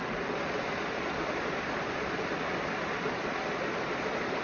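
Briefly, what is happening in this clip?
Steady rush of water from a waterfall and the stream below it, an even noise with no breaks.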